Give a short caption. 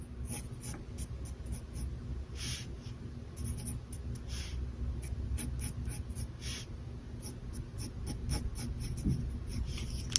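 Pencil sketching on paper: faint, irregular short scratching strokes over a low steady hum.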